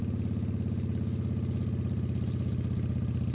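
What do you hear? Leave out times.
1946 Harley-Davidson WL's 45-cubic-inch flathead V-twin running under way at low to moderate speed, its engine note falling and rising with the throttle.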